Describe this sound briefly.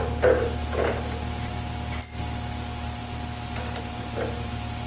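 Light metallic clicks and taps of steel tooling and a workpiece being handled in a milling-machine vise.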